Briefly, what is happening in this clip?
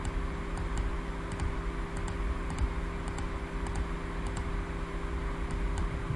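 Computer mouse clicking repeatedly at an irregular pace, over a steady low electrical hum.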